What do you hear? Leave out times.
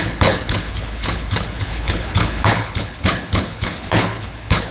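Stone mortar and pestle pounding garlic, coriander root and pepper into a paste.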